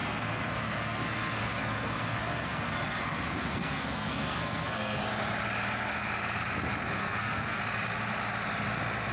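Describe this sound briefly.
Ford tractor diesel engines running hard under load, pulling a heavily loaded trolley across soft ploughed ground.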